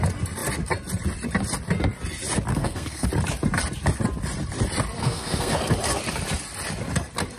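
Roofing tear-off shovels prying and scraping old asphalt shingles and nails off a roof, with many irregular knocks and scrapes from several workers.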